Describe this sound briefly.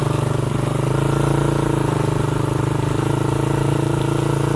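Motorcycle engine running steadily while riding.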